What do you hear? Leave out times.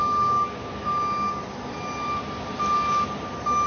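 Backup alarm of a small snow-clearing utility vehicle.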